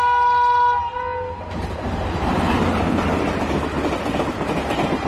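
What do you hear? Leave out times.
Electric-hauled Garib Rath express passing at speed.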